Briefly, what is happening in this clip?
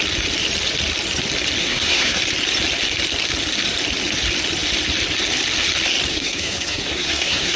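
Bicycle rolling steadily along a crushed-stone rail trail: constant crunching of the tyres on the gravel with light rattling, and a few sharper ticks.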